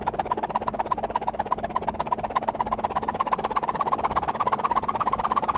elastic wind wave. thanks Milos!